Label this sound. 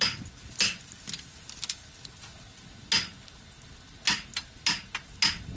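knocking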